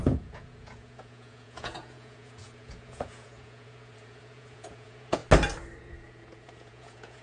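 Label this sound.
heat press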